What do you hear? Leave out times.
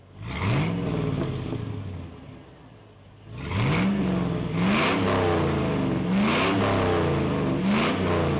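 1999 Chevrolet Silverado's 5.3L LM7 V8 free-revving through a Cherry Bomb Extreme single-chamber muffler: throttle blips and a run of quick revs, falling back to a steady idle between them.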